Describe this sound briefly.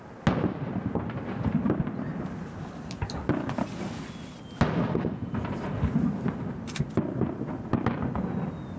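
Aerial fireworks shells bursting.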